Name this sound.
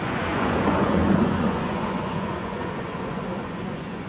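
engine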